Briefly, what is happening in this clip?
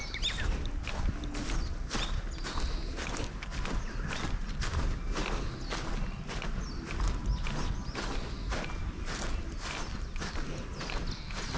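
Footsteps of a person walking over dry grass and earth, a steady series of evenly paced steps.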